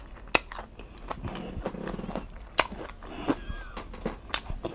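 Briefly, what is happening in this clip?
A person chewing food close to the microphone: soft wet mouth sounds with many small smacks and clicks.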